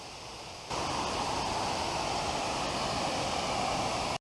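Water rushing steadily: diverted river water flowing into a man-made pool. It gets louder about a second in and cuts off abruptly near the end.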